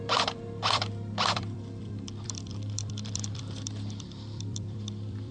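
Airsoft gun firing single shots: three sharp cracks a little over half a second apart in the first two seconds, followed by faint scattered clicks.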